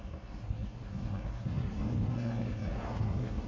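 Outdoor street noise: an uneven low rumble of wind buffeting the microphone, with a steady hum from about one and a half seconds in lasting a second and a half.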